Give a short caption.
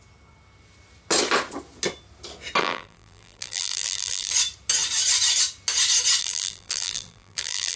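A cleaver's blade drawn again and again along a steel sharpening rod, honing the edge.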